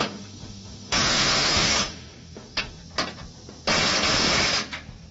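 Impact wrench hammering in two loud bursts of about a second each, tightening the suspension control arm bolts, with a few short metallic knocks between the bursts.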